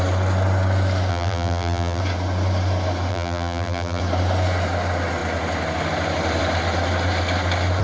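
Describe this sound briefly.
Valmet tractor's diesel engine running steadily under load, powering a PTO-driven forage chopper that is chopping dry corn stalks into feed. A steady low engine hum, with the chopper's whirring tone wavering up and down as bundles are fed in.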